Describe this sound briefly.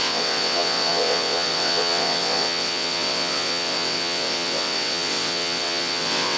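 Shallow rocky stream running, water washing over stones, with a steady high whine throughout.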